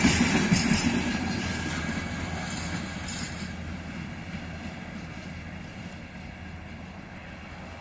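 Freight train wagons rolling over the rails as the tail of the train passes and draws away, the rumble fading steadily.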